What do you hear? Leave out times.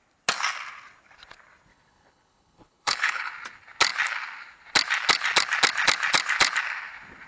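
Rifle shots, each with an echo trailing off.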